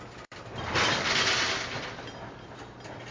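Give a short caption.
Loaded freight train of tank cars rolling slowly past, with a steady rumble and clatter of wheels on rail.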